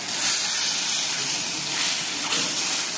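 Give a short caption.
Hot tadka of oil with cumin, turmeric and asafoetida bubbling in a ladle.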